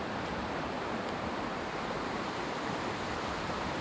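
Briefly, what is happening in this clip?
Steady rush of river water running over rocks.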